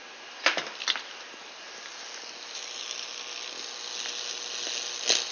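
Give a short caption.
Wood of a canoe paddle sizzling as neon sign transformer high voltage burns a Lichtenberg fractal through it, with a few sharp crackles along the way.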